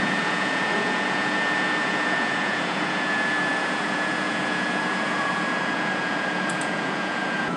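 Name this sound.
computer fan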